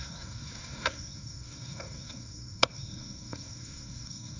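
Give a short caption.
A long knife chopping down onto a wooden chopping block, sharp single knocks at uneven intervals as peanut stems are cut from the pods.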